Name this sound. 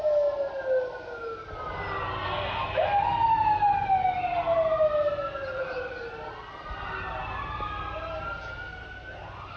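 siren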